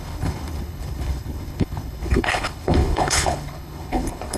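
Whiteboard duster wiping across a whiteboard, a soft scrubbing, followed by a few sharp knocks and clicks about two and a half seconds in.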